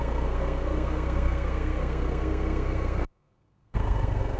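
Motorcycle engine running with a steady low rumble. The sound cuts out suddenly for about half a second a little past halfway, then resumes.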